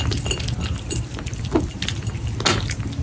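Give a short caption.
Mother cat licking and grooming her kittens close to the microphone: many small wet clicks and smacks over a steady low rumble.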